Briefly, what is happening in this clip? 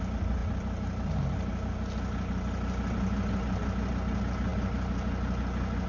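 A vehicle engine idling steadily.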